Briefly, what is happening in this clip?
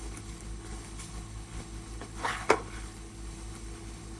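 Scattered sharp clicks and taps of hands handling slime-craft items.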